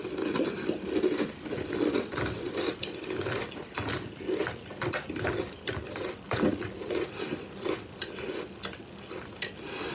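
A person chewing crunchy Sour Patch Kids cereal: an irregular run of crunches and mouth clicks, with a few louder snaps near the middle.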